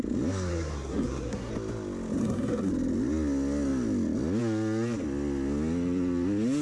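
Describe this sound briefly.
Enduro dirt bike engine being ridden hard over rough trail, its revs rising and falling constantly as the throttle is worked.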